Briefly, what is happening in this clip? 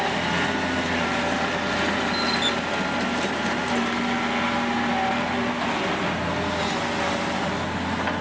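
Sumitomo SH300 30-ton excavator's diesel engine running steadily under hydraulic load while grading soil, its tones shifting slightly in pitch as the hydraulics work.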